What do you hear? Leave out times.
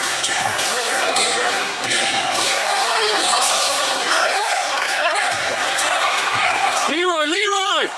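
Basketball being dribbled on a hardwood gym floor during play, under indistinct shouts from players and spectators, all echoing in a large gymnasium.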